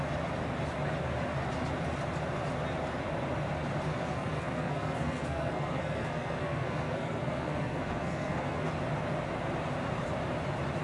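Steady airliner cabin noise of a Boeing 737-800 in cruise: the even rush of air along the fuselage with the low hum of the jet engines beneath it.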